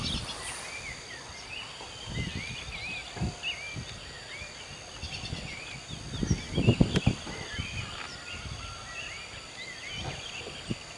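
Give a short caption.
Open-air ambience of small birds chirping over a steady high insect drone.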